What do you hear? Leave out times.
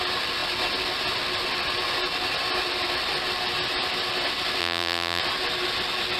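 Water running steadily from a small ultrasonic tray over a stainless steel bowl into a larger stainless ultrasonic tank, with the ultrasonic cleaners running. The result is a continuous even hiss with a faint steady buzz and hum.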